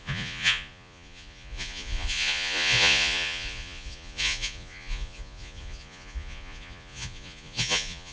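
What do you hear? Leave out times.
Buckets being handled in a horse stall: scattered clinks and knocks.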